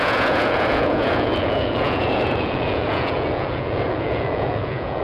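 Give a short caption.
BAE Hawk T1 display jets flying past with their turbofan engines running: a loud, steady rush of jet noise.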